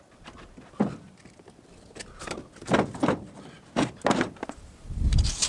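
A heavy rubber horse stall mat being handled in a pickup truck bed: a few short rubbery scrapes and flaps as it is lifted and shifted, then a heavy thud about four and a half seconds in as it drops flat onto the bed.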